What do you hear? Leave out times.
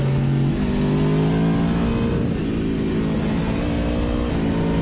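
Aprilia RSV4 Factory's V4 engine heard from the rider's seat, its pitch climbing under acceleration and dropping back several times.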